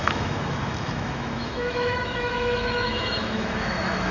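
A long, steady horn tone sounds from about two seconds in and holds to the end, over a low background rumble, with a short click near the start.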